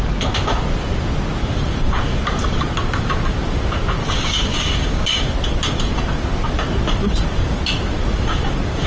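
Scattered small clicks and taps of hands working food in a stainless steel mixing bowl, with one louder knock about one and a half seconds in, over a low steady kitchen hum.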